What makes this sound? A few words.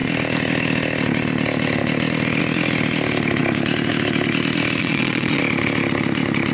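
chainsaw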